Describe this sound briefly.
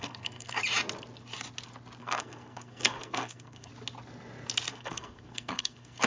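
A small piece of adhesive tape being picked at and peeled off a plastic toy house floor: faint, irregular crackling, scratching and clicking of tape and fingers on plastic.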